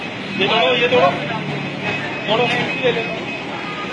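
Forklift engine running steadily, with voices calling out over it twice.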